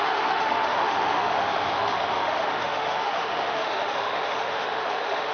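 Hockey arena crowd cheering a home-team goal, a steady wall of noise that eases slightly toward the end, with a held chord of steady tones, typical of the arena goal horn, sounding underneath.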